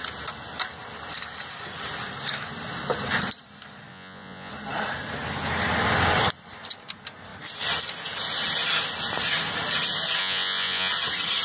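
Light clicks and taps of fingers and a spanner working the timing-belt tensioner on the engine, over a steady background hiss. The hiss drops away abruptly twice and grows louder in the second half.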